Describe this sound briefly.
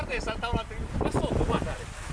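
Strong wind buffeting the microphone over the wash of waves along a sailboat's hull as it runs downwind in rough sea.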